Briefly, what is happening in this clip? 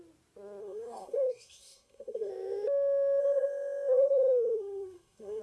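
Caged ringneck dove (puter pelung, Streptopelia risoria) cooing over and over.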